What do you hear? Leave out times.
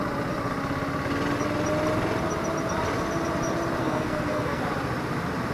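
Racing go-kart engine running at low revs as the kart rolls slowly, its pitch drifting gently up and down.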